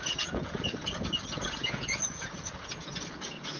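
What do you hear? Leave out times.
Volvo long-reach excavator at work on a soil slope: the diesel engine runs under load while the machine gives off repeated high-pitched metal squeals and sharp clicking and knocking.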